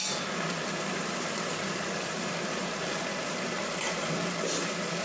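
A pot of risotto sizzling steadily on the stove over a faint low hum, with a short sharp burst of noise right at the start and two brief, smaller sounds about three and a half seconds in as ingredients and utensils are handled at the pot.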